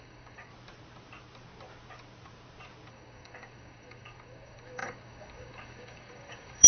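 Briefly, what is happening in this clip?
Antique Parrot Frères mantel clock movement ticking faintly.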